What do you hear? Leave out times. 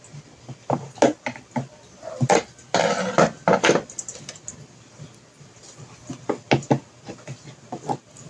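Scattered small clicks and taps of a hand tool and fingers on a plastic speaker cabinet's battery compartment while a battery pack is worked loose.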